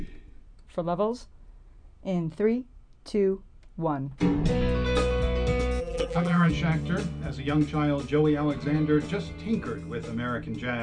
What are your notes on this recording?
Inside the studios at PRI's The World.